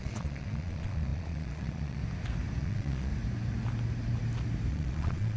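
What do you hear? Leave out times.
Chevrolet Silverado 1500 pickup engine idling with a steady low hum. A few faint crunching footsteps on gravel come through now and then.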